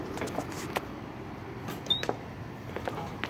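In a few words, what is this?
footsteps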